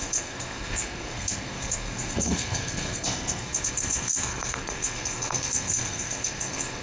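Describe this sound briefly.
Small dog moving about on carpet.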